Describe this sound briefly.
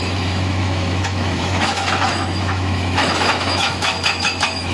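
Hydraulic rock breaker on a Komatsu PC200 excavator hammering rock with rapid blows, in spells broken by short pauses, over the steady drone of the excavator's diesel engine.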